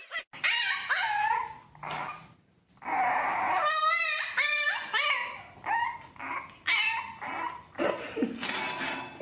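Dog whining and yipping: a run of short, high cries that slide up and down in pitch, one with a fast wavering pitch a little before the middle, then short sharp yips in the last few seconds.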